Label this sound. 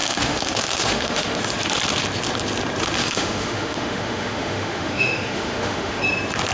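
chip bag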